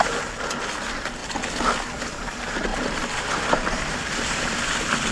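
Mountain bike rolling along a dry dirt trail: a steady rushing noise of tyres and passing air, with scattered small clicks and rattles from the bike.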